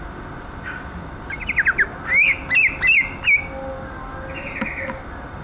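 Caged greater green leafbird (cucak ijo) singing: a quick run of sharp falling whistled notes starting about one and a half seconds in, then a short buzzy note, with a single click near the end, over a steady hiss.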